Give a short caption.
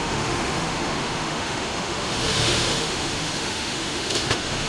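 Low rumble of a car being driven, heard from inside the cabin.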